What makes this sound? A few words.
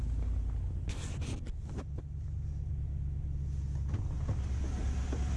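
truck engine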